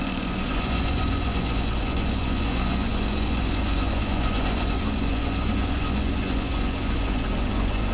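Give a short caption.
A small boat's engine running steadily at low speed, a continuous low hum.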